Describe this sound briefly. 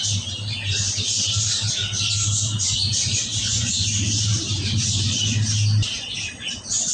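Many small birds chirping and twittering continuously.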